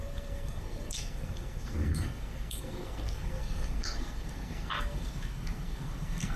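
A man eating saucy catfish with his fingers: faint chewing with scattered short wet clicks and smacks, about one a second.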